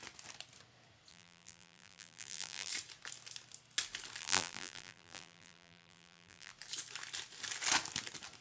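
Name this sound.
card pack wrapper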